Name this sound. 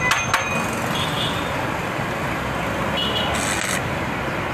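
hammer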